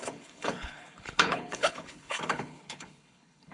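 Irregular knocks and clicks of metal parts being handled and fitted at a UTV's transmission, dying down near the end.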